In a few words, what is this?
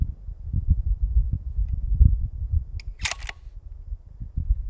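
rifle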